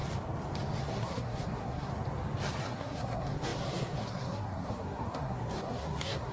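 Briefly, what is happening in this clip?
Soft scraping and scattered light clicks of a hand digging tool cutting a trap bed into wet soil, over a steady low background noise.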